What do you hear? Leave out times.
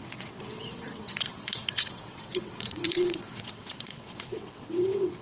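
Common raven pecking dried mealworms off a wooden stump: sharp clicks and taps of its bill against the wood, with light crunching in dry leaves.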